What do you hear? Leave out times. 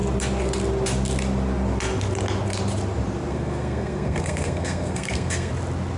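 Scissors snipping through thin cardboard with a printed picture glued on, in irregular short cuts.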